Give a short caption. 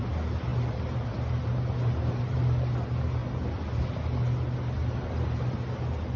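A boat's engine running at a steady low hum, with water rushing past the hull and wind on the microphone.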